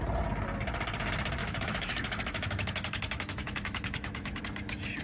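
Small single-engine propeller plane on its landing roll with a rapid mechanical clatter, about fifteen sharp ticks a second, starting about half a second in and fading near the end, as its nose gear gives way and the nose drops toward the runway.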